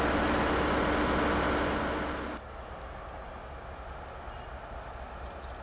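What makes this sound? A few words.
diesel train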